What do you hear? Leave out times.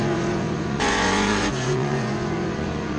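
Race truck engine heard from inside the cab at race speed.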